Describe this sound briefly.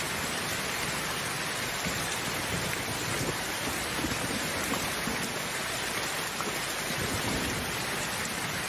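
Steady rain hissing, with rolling thunder. Low rumbles come and go in the first part.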